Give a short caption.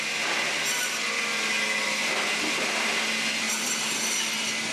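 Band saw cutting frozen tuna.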